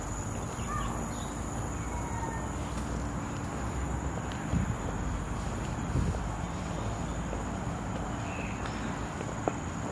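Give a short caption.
Outdoor garden ambience: insects keep up a steady high-pitched drone over low background noise.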